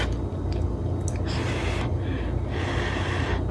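A person breathing through the nose in a few soft breaths while tasting a forkful of mac and cheese, with a faint steady low hum beneath.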